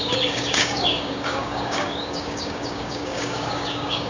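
Birds chirping: short, high, falling chirps scattered throughout, with a quick run of repeated chirps near the end, over a faint steady low hum.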